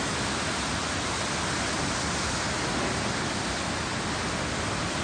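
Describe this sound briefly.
Ottawa River rapids in spring flood.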